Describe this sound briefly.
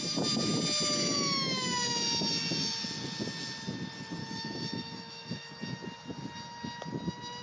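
Multiplex Funjet Ultra RC jet's electric motor and pusher propeller whining high overhead.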